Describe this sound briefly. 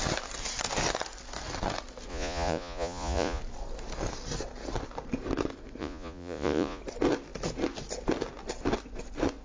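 Biting and chewing a lump of packed crushed ice: a dense, continuous run of crisp crunches and crackles.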